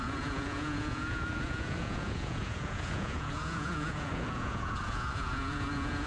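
Rotax Max Junior 125cc two-stroke kart engine running at racing speed: its pitch climbs, drops briefly around the middle as the driver lifts, then climbs again under full throttle.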